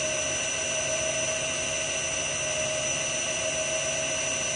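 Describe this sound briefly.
Woodturning lathe motor running with a steady high whine of several pitches while a miniature brass goblet is sanded on the spinning chuck.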